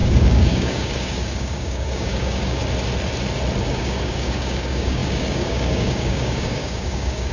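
Car driving on a wet highway in heavy rain, heard from inside the cabin: a steady low road and tyre rumble with rain hissing on the windshield. A louder rush in the first second as a wiper sweeps the glass.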